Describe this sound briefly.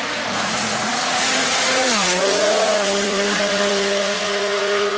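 World Rally Championship cars, including a Toyota GR Yaris Rally1, driven flat out one after another on gravel stages.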